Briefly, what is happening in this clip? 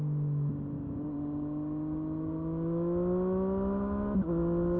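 Triumph Street Triple S inline-three engine through an SC-Project SC1-R slip-on exhaust with dB-killer.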